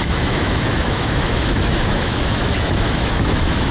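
Steady rushing noise of whitewater rapids on the Potomac River at Great Falls.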